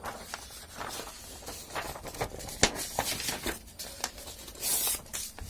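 Paper sheets rustling and sliding as a written page is lifted off a clipboard and a blank sheet is put in its place. There is a sharp click about two and a half seconds in and a louder swish of paper about four and a half seconds in.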